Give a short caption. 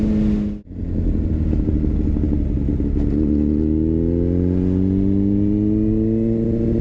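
Honda CBR600RR's inline-four engine with a Leo Vince exhaust, heard onboard while riding.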